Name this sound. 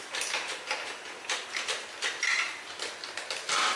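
spray mop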